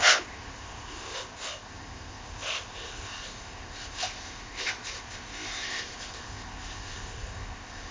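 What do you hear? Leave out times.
Diatone GT-M515 5-inch racing quadcopter with three-blade propellers flying, its motors and props giving a series of brief, sharp whooshes as it punches the throttle and passes.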